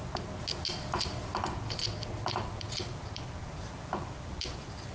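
About fifteen sharp, irregular clicks and taps from a used AC compressor's pulley and magnetic clutch being handled and powered on a bench test.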